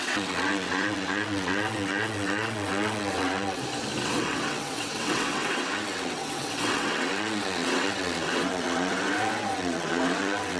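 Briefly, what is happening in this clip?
Peugeot scooter's small engine running and being revved again and again, its pitch rising and falling in waves as it is warmed up after sitting unused through the winter.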